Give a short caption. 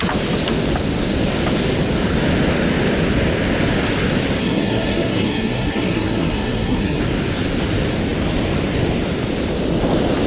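Wind buffeting a body-mounted camera's microphone over the steady wash of ocean surf.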